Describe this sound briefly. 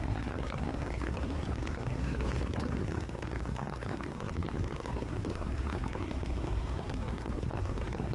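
Steady rain falling on a wet paved path and grass: an even hiss full of fine drop ticks, with a few louder single taps.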